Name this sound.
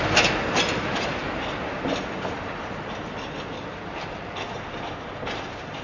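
door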